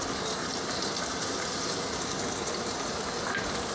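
Coated mutton pieces deep-frying in hot oil in a kadhai: a steady, fairly quiet sizzle with fine crackling, and a light click about three and a half seconds in.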